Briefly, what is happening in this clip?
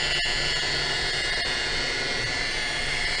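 Variable-speed electric rotary buffer with a foam pad, set at about 1200 and locked on, running steadily while buffing polish into an aluminum pontoon. A continuous high whine that wavers slightly in pitch.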